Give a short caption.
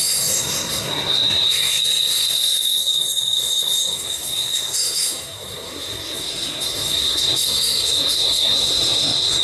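Autorack freight cars rolling past with a steady rumble and clatter of wheels on rail.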